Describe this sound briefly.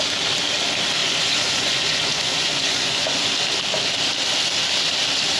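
Shrimp sizzling in oil in a nonstick frying pan, a steady frying hiss.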